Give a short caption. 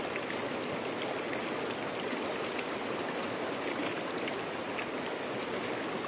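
Fast-flowing river rushing and splashing over rocks, a steady full rush of water.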